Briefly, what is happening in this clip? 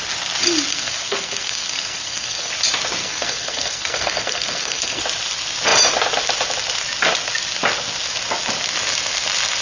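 Beef slices, potato and long green beans sizzling on a nonstick grill pan over a portable gas stove.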